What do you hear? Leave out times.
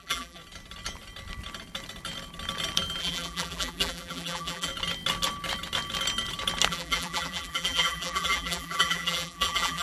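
Water making a dense, fast crackle of tiny clicks and pops, with a few steady ringing tones running through it.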